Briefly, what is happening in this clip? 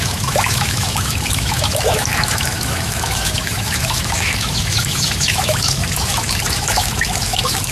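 Water trickling and lapping, with many small splashes and clicks from a dense crowd of farmed frogs jostling in shallow water around floating feed pellets.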